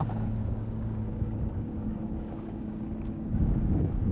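A boat motor hums steadily at a low pitch. From about three and a half seconds in, wind buffets the microphone.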